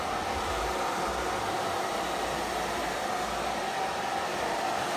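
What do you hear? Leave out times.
Handheld hair dryer running steadily, blowing onto hair wrapped around a round brush.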